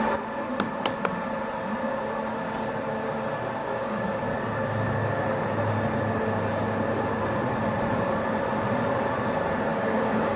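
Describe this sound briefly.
Plus Mill S5 5-axis dental milling machine running, its spindle and bur cutting a zirconia disc: a steady mechanical whir with several fixed tones.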